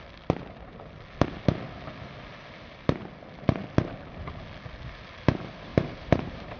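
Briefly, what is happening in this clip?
Aerial fireworks display.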